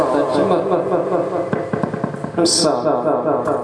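A man's voice amplified through a karaoke microphone into a loudspeaker, smeared and repeated by the amplifier board's DSP echo effect, with no feedback howl even at maximum mic level.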